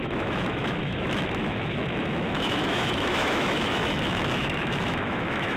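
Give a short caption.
Loud, distorted rush of wind and airflow over the onboard camera microphone of an EasyStar II RC plane in flight.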